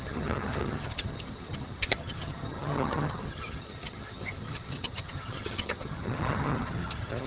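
Light clicks and taps of metal and plastic copier fuser parts being handled as an end bracket is fitted onto the fusing-belt sleeve unit, with soft rustling handling noise between them.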